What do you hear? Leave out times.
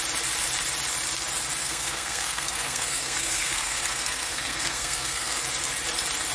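Starch-coated enoki mushrooms sizzling steadily in oil in a nonstick frying pan on low heat, with a few light clicks of a wooden spoon and tongs against the pan as the sauce is spread.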